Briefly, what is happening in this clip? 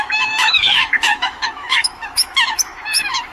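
Eurasian coots calling: many short, sharp, honking calls, rapid and overlapping like a flock.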